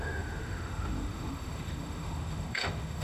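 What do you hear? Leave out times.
Metal wrench clinking against the ball-joint pinch bolt as it is fitted onto the bolt head.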